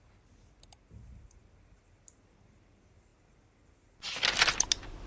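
A few faint, short clicks over near silence. Then, about three and a half seconds in, a sudden loud rustling noise begins, with a sharp click just before the end.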